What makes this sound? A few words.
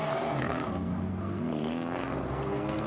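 motorcycle engine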